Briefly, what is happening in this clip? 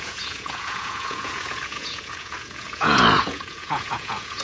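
Chicken pieces frying in hot oil in a steel wok, a steady low sizzle, as a slotted spatula lifts them out.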